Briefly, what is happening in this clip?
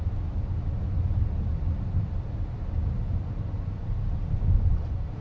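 Road and tyre noise inside the cabin of a Waymo Chrysler Pacifica minivan cruising at speed.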